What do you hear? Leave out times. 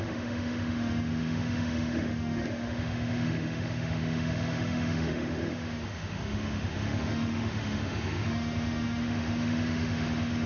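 Quad bike (ATV) engine running at steady high revs as it churns through deep mud and water, throwing up spray.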